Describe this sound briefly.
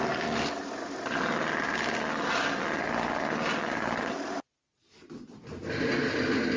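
Drill press spinning a homemade flap wheel made of old sandpaper strips, with a wooden board pressed against it to brush and texture the surface so the grain stands out; the motor hum runs under a scratchy sanding noise that swells and dips as the board is worked.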